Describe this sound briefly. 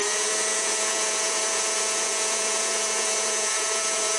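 Power drill with a 1 mm bit running while it bores a small hole in a plastic toy part.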